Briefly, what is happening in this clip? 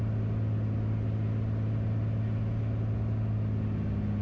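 Steady drone of a Beechcraft A36 Bonanza's six-cylinder Continental piston engine and propeller on final approach.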